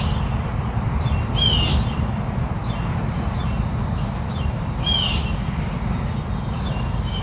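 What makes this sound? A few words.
bird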